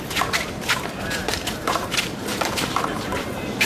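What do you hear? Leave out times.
A one-wall handball rally: a string of sharp, irregularly spaced smacks of a small rubber handball struck by gloved hands and hitting the concrete wall and court.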